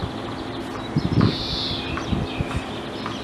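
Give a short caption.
Birds singing with short repeated chirps throughout, over steady outdoor background noise.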